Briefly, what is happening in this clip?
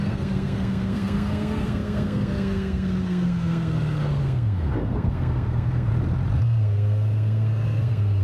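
Honda CBR1000RR's inline-four engine heard from the rider's seat at highway speed. The revs climb.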